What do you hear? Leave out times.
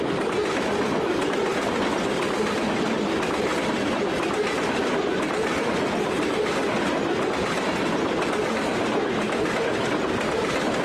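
Coal hopper cars of a freight train rolling past on jointed rail: steady wheel noise with the clickety-clack of wheels striking the rail joints.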